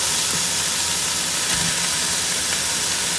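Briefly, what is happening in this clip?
Blanched beef ribs sizzling in a little oil in a stainless steel pot as they are stirred and turned with a wooden spatula, with a scatter of sharp knocks of the spatula against the pot.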